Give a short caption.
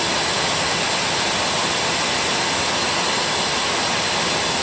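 Milwaukee core drill running steadily as it bores a core hole into the wall: an unbroken, even motor whine over a wide noise, with no let-up.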